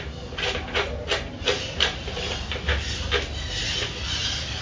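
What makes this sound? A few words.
air filter housing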